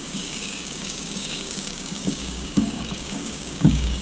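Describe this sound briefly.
Sausages and onions sizzling in a frying pan on a portable gas camping stove.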